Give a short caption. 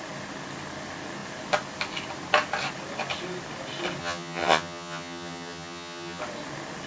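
Thin metal craft chain clinking softly as it is handled and laid along a canvas, in a few scattered light clicks.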